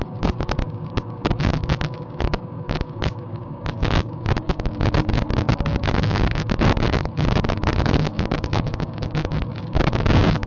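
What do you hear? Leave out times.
Massey Ferguson tractor running as it tows a wooden-sided wagon over a rough dirt track, with frequent knocks and rattles from the wagon and wind buffeting the microphone.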